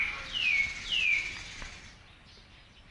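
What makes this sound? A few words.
monkey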